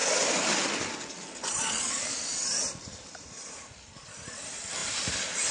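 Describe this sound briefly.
HPI Savage Flux XL brushless electric RC monster truck driven in repeated fast runs on wet asphalt. Its motor and tyres make loud hissing surges that swell and fade as it speeds up and slows.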